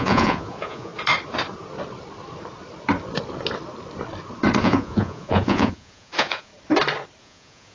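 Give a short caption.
Kitchen clatter at a stainless-steel pressure cooker: a spoon knocking chopped herbs off a plate into the pot and stirring, with a dozen or so irregular sharp knocks and clinks.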